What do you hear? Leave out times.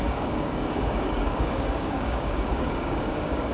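Steady low mechanical rumble and hiss of room ventilation, such as a kitchen extraction fan, with no clear breaks or strokes.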